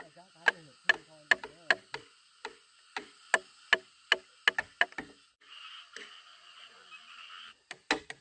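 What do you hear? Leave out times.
A hand tool striking wood.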